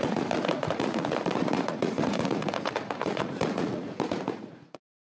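Aerial fireworks shells bursting in rapid succession, several sharp bangs a second over a continuous rumble, thinning out and fading away about four and a half seconds in.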